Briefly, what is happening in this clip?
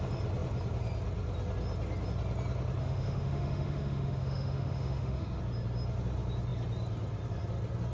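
1956 International R200 wrecker's six-cylinder engine with true dual exhaust, running under load while towing another truck; the engine note rises and falls.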